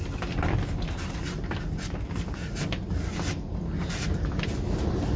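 Cloth rubbing over a wooden board, wiping glue squeeze-out from around a freshly glued bowtie inlay, with a light knock about half a second in.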